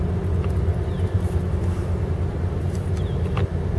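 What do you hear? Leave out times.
Boat motor running steadily with a low rumble, with a few light clicks.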